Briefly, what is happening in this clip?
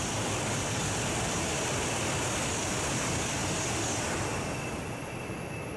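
Tohoku Shinkansen E2 series bullet train passing through the station at high speed.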